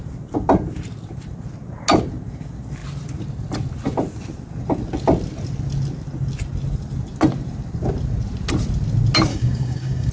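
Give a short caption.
Irregular metal clicks and knocks from a brake caliper being worked by hand on a truck's front wheel hub, about a dozen in all, two of them sharper and louder, over a low steady hum.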